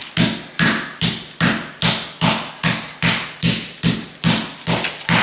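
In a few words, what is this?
meat hammer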